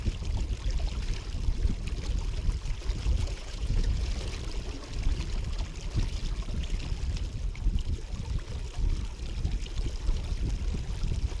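Water rushing and splashing along the hull of a small sailboat under way, with wind buffeting the microphone in an uneven, gusty rumble.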